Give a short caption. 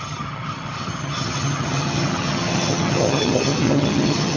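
A diesel locomotive hauling a train approaches and passes.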